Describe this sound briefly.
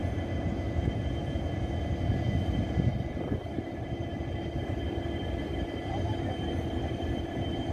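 A train standing at the platform, its engine running steadily: an even low rumble with a few faint steady whines above it.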